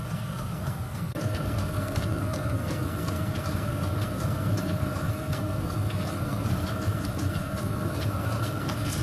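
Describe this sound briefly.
Steady hum of a workshop machine's electric motor running.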